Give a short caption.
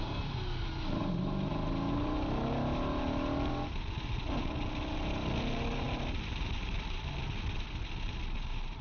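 The 2006 Audi B7 RS4's V8, running through a straight-piped exhaust with the centre silencer removed and the rear flaps held open, pulling hard through the gears.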